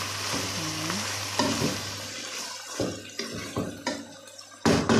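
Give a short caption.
Chicken pieces sizzling in a pot while being stirred with a wooden spoon.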